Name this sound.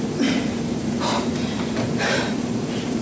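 breathing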